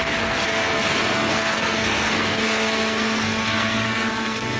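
Automatic horizontal cardboard baler and its feed conveyor running: a steady machine noise with the hum of the hydraulic pump motor. A deeper hum joins about three and a half seconds in.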